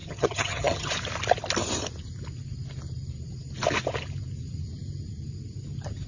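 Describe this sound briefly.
A dog wallowing in a muddy puddle.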